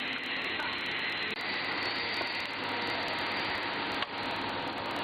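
Portable downpipe roll forming machine running: a steady mechanical whir and hiss from its motor and roller stations.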